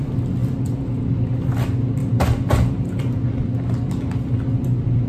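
A few short crinkles of plastic cookie-pack wrapping as hands reach into the packs, over a steady low room hum.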